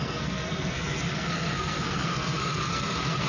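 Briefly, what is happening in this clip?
Multiple-unit CC 202 diesel-electric locomotives hauling a loaded coal train, their engines running under load with a deep rumble and a steady high whine.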